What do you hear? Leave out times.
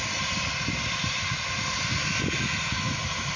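Twin jet engines of a Thai Smile Airbus A320 taxiing at low thrust: a steady whine with several held tones over a low, uneven rumble.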